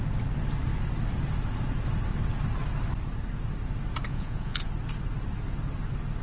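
Steady low engine hum from a vehicle, heard inside a truck cab, with a few light sharp clicks about three and a half to four and a half seconds in as a metal can and food containers are handled.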